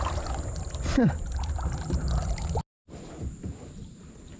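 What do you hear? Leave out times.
Water trickling and lapping around a kayak.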